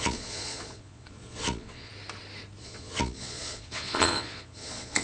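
Carbide burnisher drawn along the edge of a steel cabinet scraper clamped in a vise, four soft scraping strokes a second or more apart, with a few light clicks near the end. The strokes curl the scraper's edge over into a hook.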